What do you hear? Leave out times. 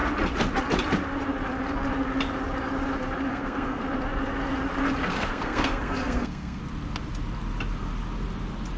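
Lectric XP e-bike's hub motor whining under power, its pitch climbing with speed and holding.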